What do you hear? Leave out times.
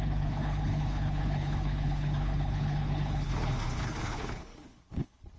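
1948 Bedford truck's six-cylinder engine running, its revs dipping and rising a few times. It is running rich, drinking a lot of fuel by the owner's account.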